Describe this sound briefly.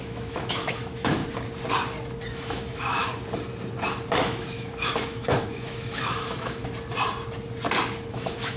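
Martial artist performing an empty-hand form.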